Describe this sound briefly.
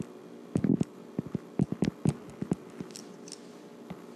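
Stylus tapping on a tablet's glass screen while writing by hand: a run of irregular light taps and clicks.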